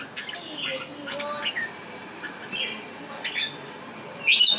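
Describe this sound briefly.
Red-whiskered bulbul singing.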